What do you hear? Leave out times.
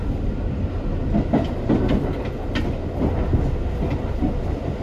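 Seibu 2000 series electric train running.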